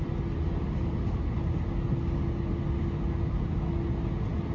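Cabin noise aboard an Airbus A319 with its CFM56 engines running: a steady low rumble with a constant hum, heard from inside the passenger cabin.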